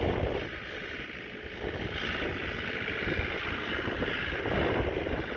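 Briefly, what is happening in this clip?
Gusty wind buffeting the microphone.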